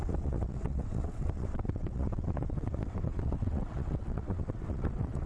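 Wind buffeting the microphone of a camera carried in a moving vehicle: a steady heavy low rumble broken by many small pops and crackles.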